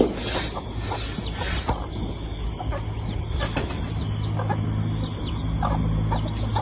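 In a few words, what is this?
chicken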